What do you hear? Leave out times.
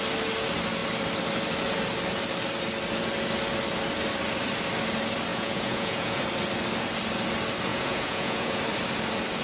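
Gas heating burners hissing steadily on a hot-forming machine as it spins and shapes a red-hot steel workpiece, with a constant machine hum of a few steady tones underneath.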